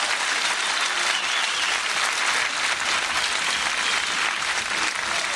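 Steady rushing hiss of water pouring in a continuous curtain from the umbrella-shaped fountain column onto the courtyard below.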